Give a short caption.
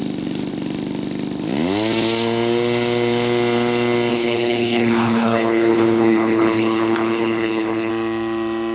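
RCGF 26cc two-stroke gas engine of a model Pitts Special biplane idling.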